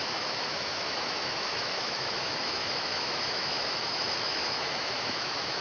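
Night insect chorus: a steady high-pitched trill with a faint, fast, even pulsing above it, over a low background hiss.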